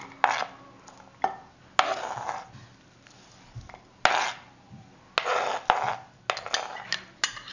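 A metal spoon scraping chopped onion and tomato off a plastic cutting board into a baking dish in a series of short scrapes, followed by a quick run of sharp clinks and taps against the dish in the second half.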